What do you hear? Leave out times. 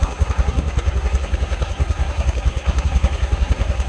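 Honda Vario scooter's liquid-cooled single-cylinder engine idling with a rough, rattling sound, which the mechanic puts down to a worn cam chain tensioner.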